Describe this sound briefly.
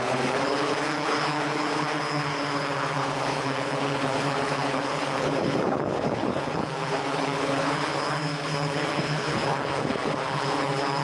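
MikroKopter hexacopter's electric motors and propellers whining as it flies, heard from aboard the craft, the pitch rising and falling together as the motor speeds change.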